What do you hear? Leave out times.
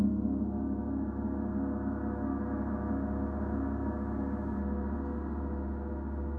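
32-inch Paiste Symphonic gong ringing continuously: a deep sustained hum under many overlapping ringing tones.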